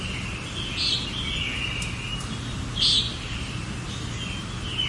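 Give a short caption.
Songbirds calling and singing.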